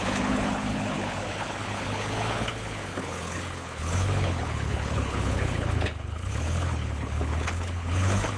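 Lifted Toyota off-road trucks' engines running under load and revving while crawling over rocks and mud, with a rev-up about four seconds in and again near the end. Tyre spinning and mud spatter add a rough noise.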